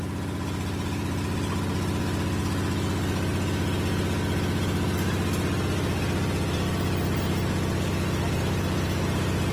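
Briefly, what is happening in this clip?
Steady low mechanical hum of running workshop machinery, like an engine idling, with a few faint metallic clicks.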